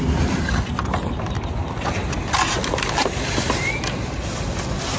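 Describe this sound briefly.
Steady low outdoor rumble with a few light clicks and taps of eating utensils and food containers.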